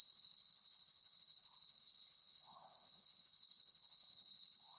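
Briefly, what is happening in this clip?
A dense chorus of insects shrilling steadily, an unbroken high-pitched buzz with no pulses or pauses.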